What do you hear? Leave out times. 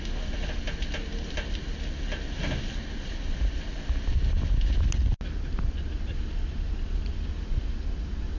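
Wind rumbling on the microphone, with scattered faint clicks and knocks.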